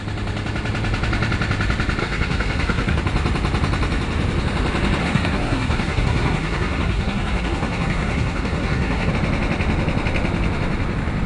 Road construction noise, Traffic Sound, Hot weather